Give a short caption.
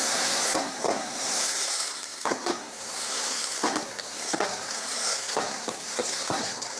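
Fireworks going off: well over a dozen sharp bangs at irregular intervals, some in quick pairs and clusters, over a steady hissing crackle.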